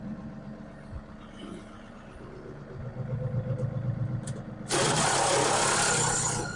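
John Deere compact tractor's diesel engine idling with a steady low hum that grows a little louder partway through. Over it, a loud rushing hiss starts about four and a half seconds in and lasts about a second and a half.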